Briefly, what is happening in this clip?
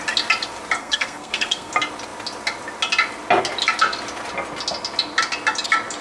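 Hot oil in a steel pot crackling and popping as egg rolls deep-fry.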